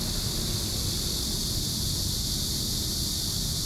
Sec., Jiayuan Rd., Shulin Dist., New Taipei City - Cicada and traffic sounds
Cicada sounds, Traffic Sound
Binaural recordings, Sony PCM D50+Soundman okm
New Taipei City, Taiwan